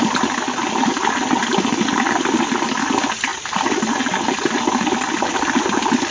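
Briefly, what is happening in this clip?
Water of a small stream running steadily over rocks.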